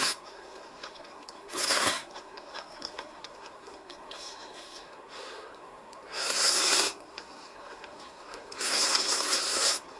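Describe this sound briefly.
Close-up eating of kalguksu ramyun noodles: soft chewing clicks.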